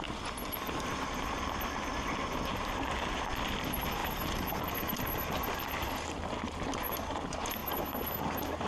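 Mountain bike riding down a dirt forest trail: a steady rush of tyres rolling over dirt and roots, with frequent rattles and knocks from the bike over bumps.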